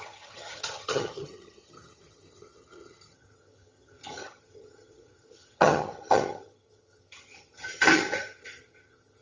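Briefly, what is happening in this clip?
Metal cookware clanking: pot lids and an aluminium pressure cooker being picked up and set down on a stove and stone counter.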